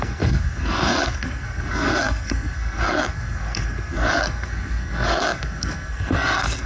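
Fingers pressing and squeezing into packed fine white powder in a plastic tub, giving a crunchy squeak with each press, about once a second.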